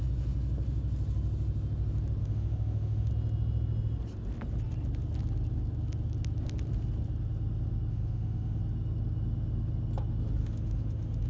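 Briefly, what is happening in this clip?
In-cab sound of a 1995 Chevrolet Cheyenne pickup under way.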